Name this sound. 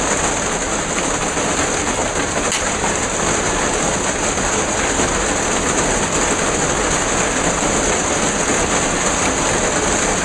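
background noise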